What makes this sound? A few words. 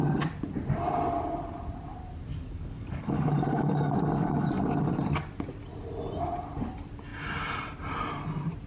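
dab rig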